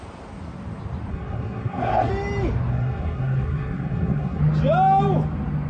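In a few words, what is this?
call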